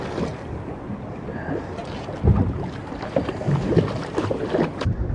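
Large hooked trout thrashing and splashing at the surface beside a boat while it is being netted, over a steady wash of wind and water. A heavier splash comes about two seconds in.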